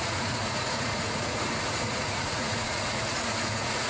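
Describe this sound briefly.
Narrow-gauge 2-8-2 steam locomotive approaching slowly with a steady hiss of steam, growing steadily louder as it nears.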